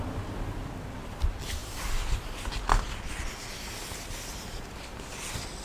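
Paperback book pages being handled and turned close to the microphone: soft paper rustles and a few light taps, the clearest about two and a half seconds in.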